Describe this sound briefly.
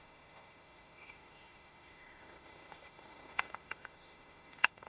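Insects chirping in a high, steady buzz that at times breaks into rapid pulses, with scattered short bird chirps. A few sharp clicks come through.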